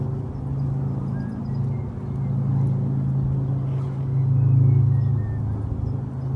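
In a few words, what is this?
vehicle engine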